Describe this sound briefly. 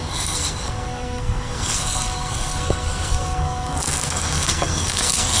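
The electric motor and gears of a 1/10-scale WPL D-42 RC van giving a thin, steady buzzing whine as it crawls through shallow water.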